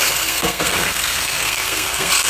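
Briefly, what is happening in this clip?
Blended spice paste sizzling and frying in a wok, being sautéed until dry.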